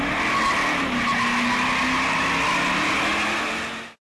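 Mopar '11 Dodge Charger with its 5.7 HEMI V8 doing a burnout: loud, steady rear tyre squeal over the engine held at high revs. The revs climb in the first moment, then hold steady.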